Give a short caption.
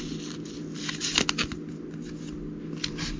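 Trading cards and plastic packaging being handled on a table: irregular crinkling and rustling, with louder spells and a few soft knocks, over a steady low hum.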